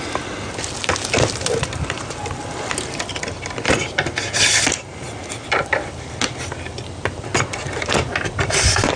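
Footsteps crunching through dry leaf litter and brush, with scattered twig snaps and a few short rustles of branches brushing past.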